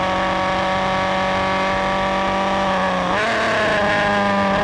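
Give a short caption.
Onboard sound of a Formula Ford race car's four-cylinder engine at racing speed, its pitch climbing steadily and breaking off several times at gear changes.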